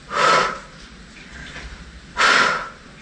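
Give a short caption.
A person breathing hard through exercise reps.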